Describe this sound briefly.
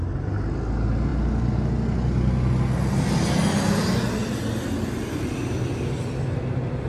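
Temsa MD9LE city bus with a Cummins ISBe six-cylinder diesel and a holed exhaust pulling away under load, its engine note swelling as it accelerates, with a high whistle rising in pitch.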